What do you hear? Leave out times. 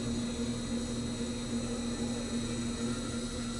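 CNC metal spinning lathe running, its spindle turning a metal disc while a forming roller presses it over the mandrel.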